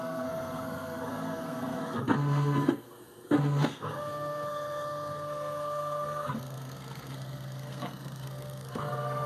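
Stepper motors of a homemade chain-driven CNC router whining as the machine moves its pen over a plot. The pitch jumps with each new move, and the motors stop briefly about two and a half seconds in.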